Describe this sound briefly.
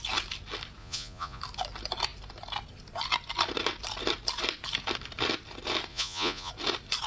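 Hard ice cubes being bitten and chewed close up: continuous rapid crunching and cracking.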